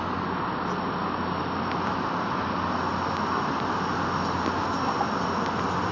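MBTA commuter rail diesel locomotive running as the train rolls slowly in, a steady engine drone with a low hum. A thin high whine comes in about one and a half seconds in and holds.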